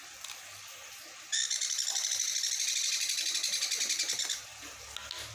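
Baby sun conure giving a food-begging call, a rapid, evenly pulsed, high-pitched chatter lasting about three seconds.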